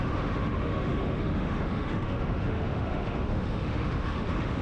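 Loud, steady wind noise buffeting the microphone of a moving motorbike, with the bike's running engine beneath.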